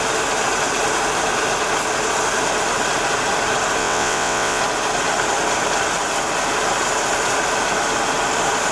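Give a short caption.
Tractor-driven paddy threshing machine running steadily at full speed, its drum threshing bundles of rice stalks as they are fed in: a constant loud mechanical whir with a steady hum.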